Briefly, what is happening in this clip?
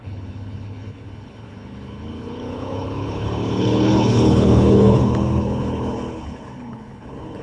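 A motor vehicle engine passing by.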